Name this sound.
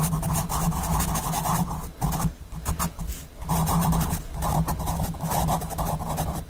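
pencil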